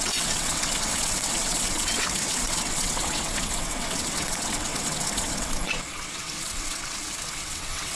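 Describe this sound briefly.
Pot of water at a rolling boil, bubbling steadily, with occasional clinks and scrapes of a metal spoon against the pot as shiratama rice-flour dumplings are scooped out.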